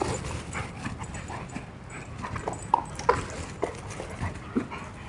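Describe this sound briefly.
Pit bull leaping and lunging, giving short whines and pants, among scattered sharp clicks and knocks.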